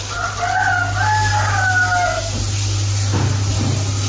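A rooster crowing once, one long call of about two seconds, over a steady low hum.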